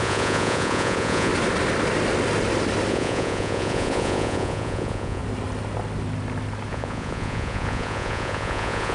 Hualien City, Taiwan - On the beach
Waves sound, On the beach
Zoom H2n MS+XY +Spatial Audio